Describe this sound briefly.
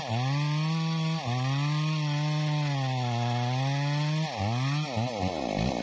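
Stihl two-stroke chainsaw cutting into a teak trunk at high revs.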